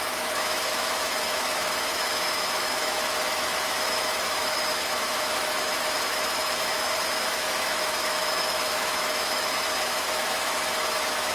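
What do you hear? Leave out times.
Steady mechanical whir and hiss of a home-movie film projector running, with two steady tones in it, a low hum and a high whine.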